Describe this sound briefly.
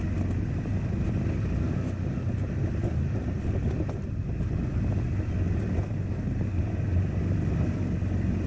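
ATV engine running steadily while riding along a trail, with tyre and chassis noise.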